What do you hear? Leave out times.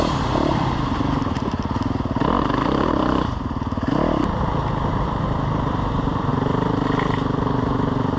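Dirt bike engine running under way, its pitch rising and falling repeatedly as the throttle is opened and closed.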